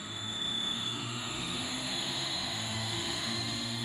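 Radio-controlled MD500 scale model helicopter flying low, its motor and rotor running with a steady high whine; it grows louder about half a second in.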